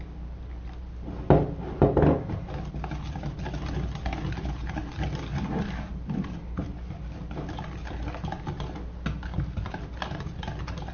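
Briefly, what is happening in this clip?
Wire whisk beating thin muffin batter in a plastic bowl: a steady soft rattle of the wires against the bowl, with a few sharper knocks.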